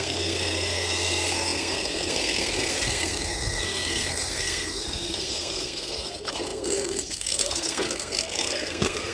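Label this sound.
RC car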